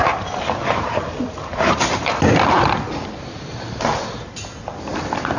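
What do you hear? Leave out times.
Hands handling loose wires and a small wooden wiring board: light rustling and scattered irregular taps.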